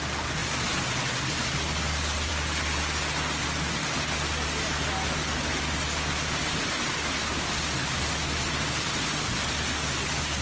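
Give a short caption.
A sightseeing boat's engine rumbling steadily as it cruises, with its wake churning and hissing behind the stern. Wind buffets the microphone, making the low rumble swell and dip.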